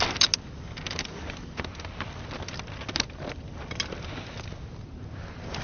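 Scattered clicks and light knocks of cooking gear being handled on shingle, a cluster of them about five and a half seconds in, over a steady faint hiss.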